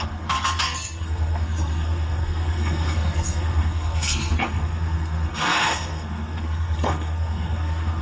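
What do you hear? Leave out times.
Metal tools and car suspension parts clinking and knocking at irregular intervals over a steady low hum.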